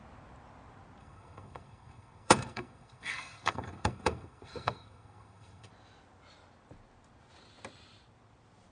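Fuel tank lock ring breaking loose under a long breaker bar and lock-ring removal tool: one sharp, loud crack about two seconds in, followed by a quick run of knocks and clicks over the next couple of seconds, then a few faint clicks.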